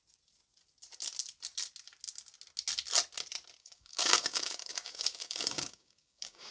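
Foil wrapper of a Yu-Gi-Oh! booster pack crinkling and tearing as it is handled and ripped open by hand. The crackle starts after about a second and a half and is loudest a little past halfway, as the cards are pulled out of the torn foil.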